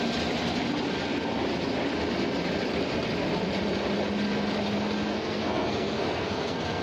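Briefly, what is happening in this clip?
JBS40 trailer-mounted concrete mixer pump running at work: a loud, steady mechanical clatter of the machine.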